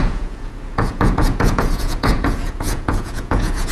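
Chalk writing on a blackboard: a quick run of short chalk strokes and taps as characters are written, with a brief pause about half a second in.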